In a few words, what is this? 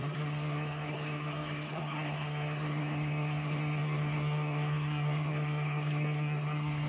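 machine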